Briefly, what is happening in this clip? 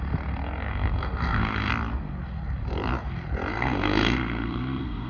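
Motocross bike engine revving up and down as the rider works the track.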